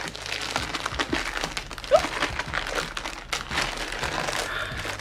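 Packaging crinkling and rustling with many small crackles as a mailed package is opened by hand.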